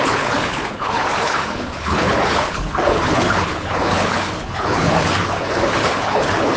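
Splashing steps of someone wading through water, surging about once a second.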